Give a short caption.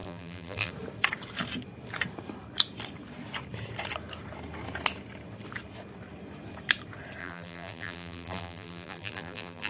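A person chewing and eating a meal by hand, close to the microphone: scattered wet mouth clicks and smacks.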